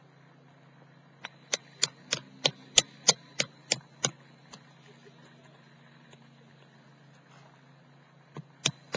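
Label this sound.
wood chopping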